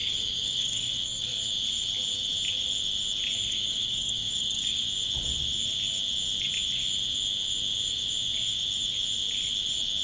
Koforidua, Ghana - Suburban Ghana Soundscapes 2
A part of field recordings for soundscape ecology research and exhibition.
Rhythms and variations of vocal intensities of species in sound.
Recording format AB with Rode M5 MP into ZOOM F4.
Date: 19.04.2022.
Time: Between 10 and 12 PM.
New Juaben South Municipal District, Eastern Region, Ghana